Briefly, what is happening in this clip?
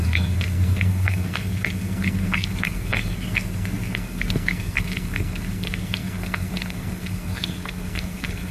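Two cats eating wet food in gravy from bowls.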